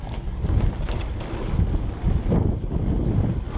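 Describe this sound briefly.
Wind buffeting a chest-mounted GoPro's microphone as a mountain bike rolls over a dirt forest trail. The tyres rumble on the dirt, and the bike knocks and rattles over bumps throughout.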